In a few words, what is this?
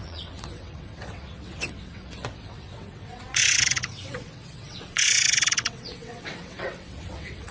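songbird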